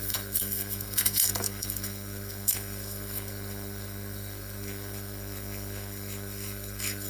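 A few light clicks and taps of craft supplies being handled on a work table, the sharpest about a second in, then only a faint steady low hum.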